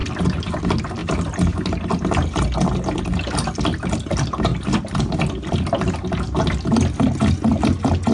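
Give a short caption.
Water pouring from a condenser tumble dryer's plastic water tank into a stainless steel sink, splashing onto the steel and running toward the drain.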